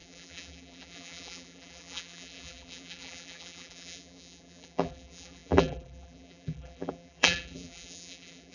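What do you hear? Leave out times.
A paper tissue rubbing along stainless steel rods, a faint soft hiss, with several sharp knocks of aluminium linear bearing blocks against the rods and the wooden bench.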